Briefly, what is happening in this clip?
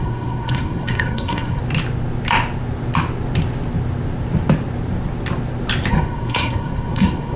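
Corgi puppy playing in a plastic water bowl: irregular wet slaps, splashes and sharp clicks.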